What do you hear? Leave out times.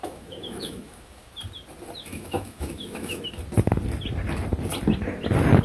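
Baby chicks peeping softly as they settle down to sleep, with short high chirps scattered through.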